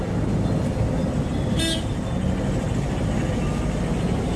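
Steady street-traffic rumble with one short vehicle horn toot about two seconds in.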